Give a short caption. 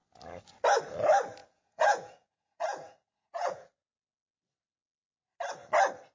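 Pit bull barking in short single barks.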